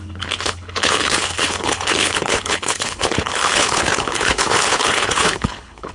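Grey plastic poly mailer bag being torn open and crinkled by hand: a dense run of crackly plastic rustling that dies away shortly before the end.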